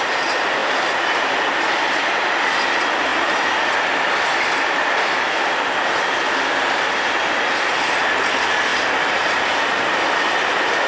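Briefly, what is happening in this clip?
Freight train of open coal wagons rolling past at speed: a steady, loud rumble and rattle of steel wheels on the rails, with a faint high wheel squeal running through it.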